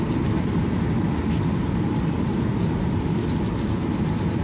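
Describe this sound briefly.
Airliner cabin noise in flight: a steady low rumble of engines and rushing air, with a faint steady hum above it.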